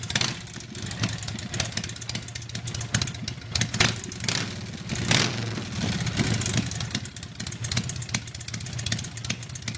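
Harley-Davidson V-twin motorcycle engine idling, its exhaust pulses coming unevenly, swelling briefly about three and a half to five and a half seconds in.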